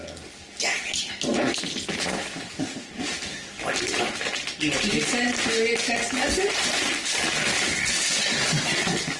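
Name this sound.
wrapping paper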